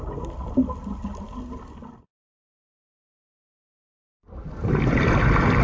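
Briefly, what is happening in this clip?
Underwater bubbling and rumble of a scuba diver breathing through a regulator, swelling and fading in spells of exhaled bubbles.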